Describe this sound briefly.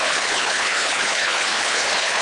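Theatre audience applauding steadily and laughing in response to a joke.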